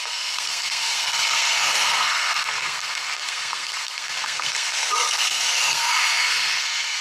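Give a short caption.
Steady hiss of heavy rain, with many sharp clicks of raindrops hitting the microphone.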